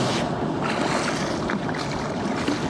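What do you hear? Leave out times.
Wind on the microphone and water splashing as a hooked smallmouth bass is fought to the side of a bass boat.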